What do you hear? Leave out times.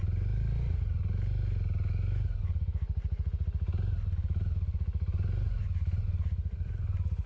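Small Suzuki motorcycle's engine running as it is ridden along a rough dirt track. The engine note rises and falls with the throttle.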